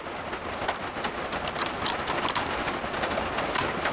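A few faint computer keyboard keystrokes over low background noise, finishing a typed terminal command, with the clearest click near the end as Enter is pressed.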